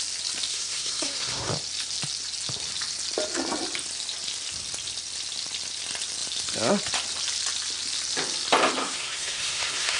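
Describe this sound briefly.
Turbot fillet with a crust of potato scales frying in butter in a pan, a steady sizzle throughout.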